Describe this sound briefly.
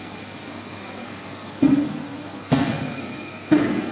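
A steady mechanical hum.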